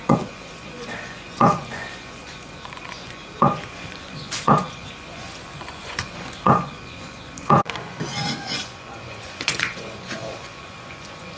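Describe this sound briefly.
Steel cleaver chopping through blocks of tofu onto a wooden cutting board.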